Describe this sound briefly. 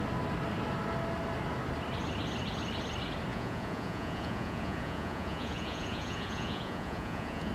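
Low steady rumble of an approaching CSX intermodal freight train's diesel locomotives, heard from a distance.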